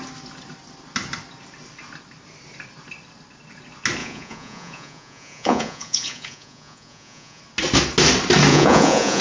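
Lime juice draining and dripping from marinated raw tuna cubes in a plastic colander, with three separate knocks of the colander. From about seven and a half seconds in, a dense run of knocks and patters, the loudest part, as the fish cubes are tipped from the colander into a glass bowl.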